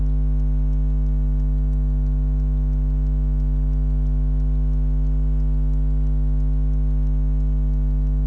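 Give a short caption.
Hotpoint Aquarius washing machine giving a loud, steady mains hum while its drum stands still in water, during the soak and heating stage of the hand wash cycle.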